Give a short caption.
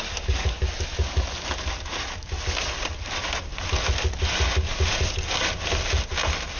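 Dry straw bird's nest being pulled out of an aluminium wing bay by a gloved hand: a continuous crackling and rustling of straw and paper, with many small clicks and knocks.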